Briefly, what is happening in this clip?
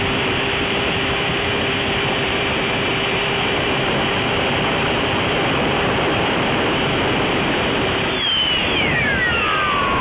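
Bixler II model plane's electric motor and propeller running steadily, heard from a camera mounted on the plane.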